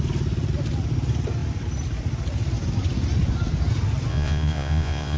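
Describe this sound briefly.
Outdoor street ambience: a steady low rumble.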